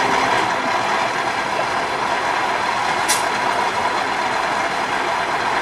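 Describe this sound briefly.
Tatra 813 8x8 truck's diesel engine running steadily as the truck crawls at low speed.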